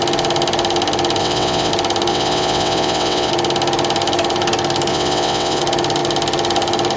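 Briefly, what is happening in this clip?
Standard 8mm film projector running: a faint, steady mechanical whir with several constant whining tones.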